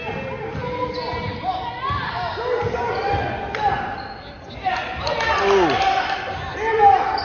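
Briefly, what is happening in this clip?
A basketball bouncing on a hardwood gym floor during game play, with voices calling out on and around the court.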